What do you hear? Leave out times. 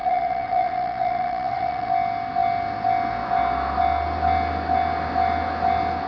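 Japanese railway level-crossing warning bell ringing in a steady, evenly repeated ding while a Shin-Keisei Electric Railway train runs through the crossing.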